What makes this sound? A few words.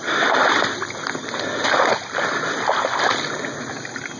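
splashing footsteps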